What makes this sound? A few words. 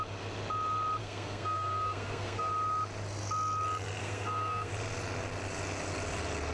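reversing alarm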